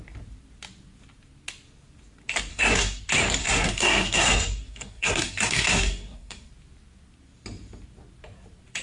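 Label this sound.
power tool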